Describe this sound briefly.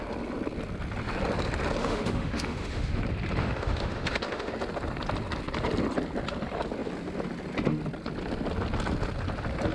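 Mountain bike riding down a rough trail: steady tyre and wind noise with frequent knocks and rattles over rocks, and wind buffeting the microphone.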